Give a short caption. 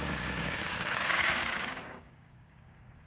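Small handheld and ground fireworks burning.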